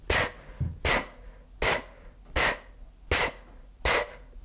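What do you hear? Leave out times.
A woman's forceful exhalations through pursed lips.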